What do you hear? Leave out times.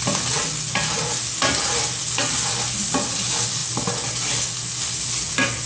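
Sliced link sausage sizzling in a cast-iron skillet with a steady high hiss, while a spatula stirs it, knocking and scraping against the pan.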